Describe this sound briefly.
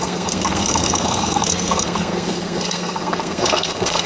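Steady road and engine noise inside a patrol car driving at pursuit speed, with a constant low hum.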